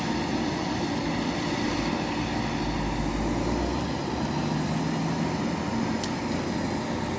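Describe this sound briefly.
JCB 3DX backhoe loader's diesel engine running steadily under load as the backhoe arm digs soil and swings it to load a tipper truck, its note shifting in pitch a few times late on.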